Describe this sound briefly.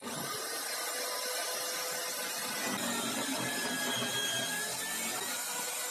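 Drill press with a Forstner bit boring into a plywood disc held in a jig.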